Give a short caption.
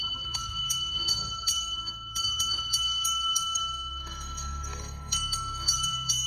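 Cowbell on a grazing cow's collar clanking over and over, its ringing note carrying between strikes.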